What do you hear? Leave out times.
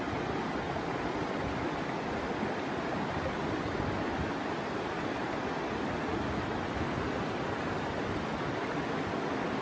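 Waterfall rushing: a loud, steady wash of water noise that does not change.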